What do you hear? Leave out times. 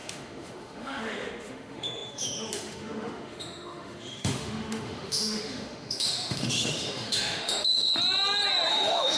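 Live basketball play on a hardwood gym floor: a ball dribbling and bouncing.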